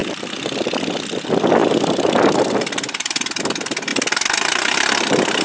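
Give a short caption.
Piston engine of a CASA 1.131 Bücker Jungmann biplane running at low power as it taxis, with the propeller's steady beat.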